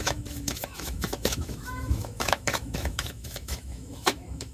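A deck of tarot cards being shuffled by hand: a quick, irregular run of sharp card snaps and flicks.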